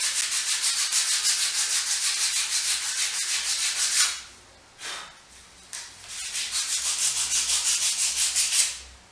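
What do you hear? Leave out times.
Hand sanding with sandpaper: quick back-and-forth rubbing strokes on a small workpiece, stopping briefly several times.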